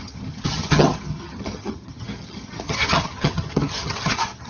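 Foam packing pads being pulled off and set down around a 3D printer: a loud thump about a second in, then rustling and a few sharp knocks.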